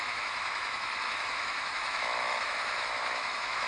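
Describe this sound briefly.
DEGEN DE1103 shortwave receiver in SSB mode, tuned across the 17 MHz band: steady hiss and static with a faint rapid pulsing, which the uploader takes for a light 'Woodpecker' radar pattern.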